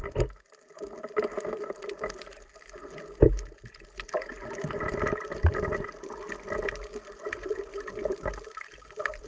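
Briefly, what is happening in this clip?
Underwater sound picked up by a diving camera.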